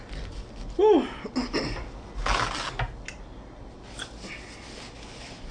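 Eating sounds of crunchy chips with scattered crisp clicks, and a short voiced sound rising and falling in pitch about a second in. Around two and a half seconds in, a sheet of paper towel is torn off the roll with a papery crackle.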